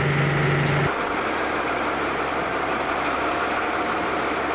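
A DB VT 08 diesel trainset standing at a platform with its engines idling: a steady engine noise. Before that, a steady low hum cuts off abruptly about a second in.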